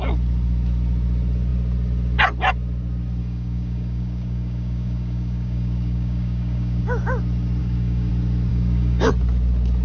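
A semi-truck's diesel engine idling with a steady low hum, while a German Shepherd puppy gives several short, high yips, two of them close together about six and a half seconds in.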